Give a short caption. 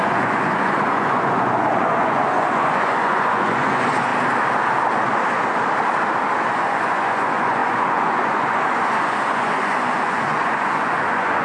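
Steady, even roar of freeway traffic.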